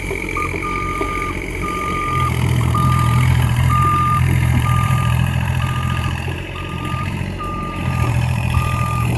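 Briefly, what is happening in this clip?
Komatsu PC27MR mini excavator's diesel engine running under load as it tracks across snow.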